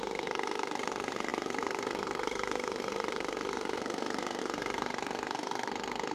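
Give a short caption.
Rock drilling rig boring a vertical hole into travertine marble: the drill runs loudly and steadily, a dense mechanical rattle over a steady machine hum.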